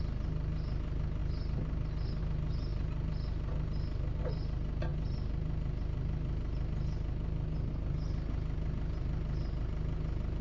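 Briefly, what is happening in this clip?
An engine running steadily at idle.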